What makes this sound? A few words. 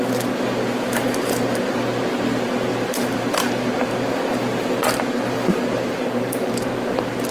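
hum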